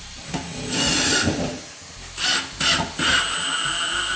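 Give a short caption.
Compact Milwaukee cordless driver driving a screw.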